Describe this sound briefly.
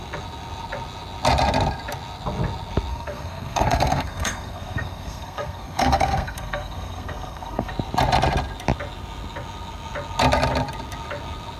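Exposed brass spring-wound clock movement ticking.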